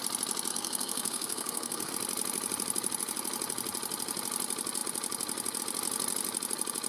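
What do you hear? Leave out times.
Stationary diesel engine running at a steady speed, close up, with the knock of diesel combustion, just after its fuel-cam shims were reset.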